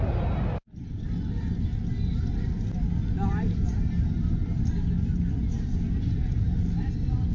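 Strong, steady low rumble of wind on a body-worn camera's microphone, with indistinct chatter of a passing crowd. The sound drops out abruptly about half a second in at an edit, then the rumble starts.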